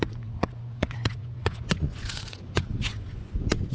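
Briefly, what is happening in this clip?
A coconut being knocked open with a hard tool: a dozen or more sharp knocks at irregular spacing.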